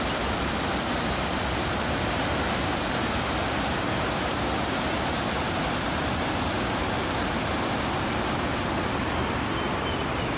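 Steady rushing roar of the Great Falls of the Passaic River pouring over its rock ledge, a little quieter near the end.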